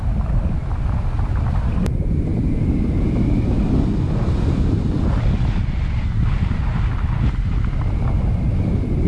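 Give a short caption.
Airflow during a paraglider flight buffeting the microphone of a pole-mounted action camera.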